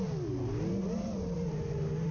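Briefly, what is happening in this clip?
FPV quadcopter's brushless motors and propellers whining, the pitch wavering up and down as the throttle changes.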